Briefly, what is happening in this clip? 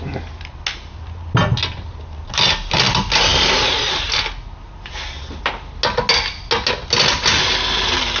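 Metal clanks, knocks and clinks as the crankcase of a Lycoming O-360 aircraft engine is handled and its halves are separated, with tools and parts set down on the workbench. Some strikes ring brightly.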